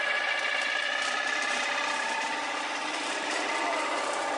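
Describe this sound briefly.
Old Massey Ferguson tractor running steadily as it tows a reaper-binder, engine and the binder's moving mechanism clattering together.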